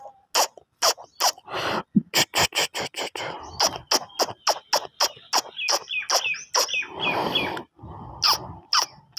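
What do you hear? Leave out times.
Puppies squeaking and yipping.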